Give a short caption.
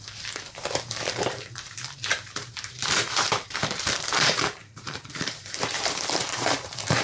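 Clear plastic packaging bag crinkling as it is handled and unfolded, in irregular crackles.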